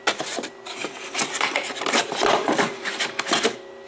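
Handling noise around a wooden humidor: a run of irregular clicks, taps and light rustles from a handheld camera being moved about and wood being touched, loudest near the middle, over a faint steady hum.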